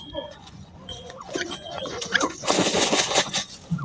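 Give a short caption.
Short, soft calls from a grey francolin, with scattered clicks and scratching on the dirt.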